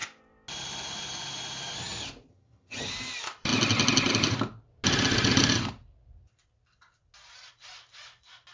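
Handheld power drill run in four short bursts of one to two seconds each, the last two louder, while drilling mounting holes in an RC car chassis. A few faint handling clicks follow near the end.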